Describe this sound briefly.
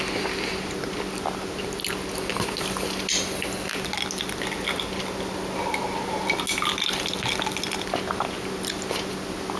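Close-miked chewing of crunchy raw food: irregular sharp crunches and crackles from bites and chewing, with no regular rhythm.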